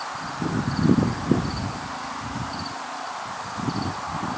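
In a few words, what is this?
cricket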